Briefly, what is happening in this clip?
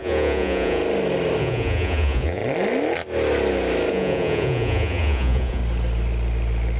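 2021 Maserati Ghibli Trofeo's Ferrari-built 3.8-litre twin-turbo V8, heard at its quad exhaust tips, idling and blipped in two sets of quick revs that rise and fall, with steady idle between them.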